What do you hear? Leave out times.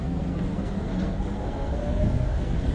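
Low, steady rumble of vehicles and street traffic.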